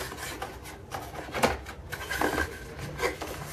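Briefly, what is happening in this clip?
Cardboard product box being opened and a soft carrying case slid out of it: cardboard rubbing and scraping.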